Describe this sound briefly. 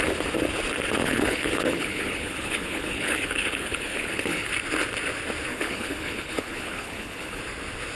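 Mountain bike rolling over snow: a steady crunching hiss from the tyres.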